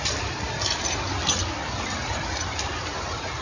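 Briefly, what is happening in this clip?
A bunch of keys jangling and clinking in hand.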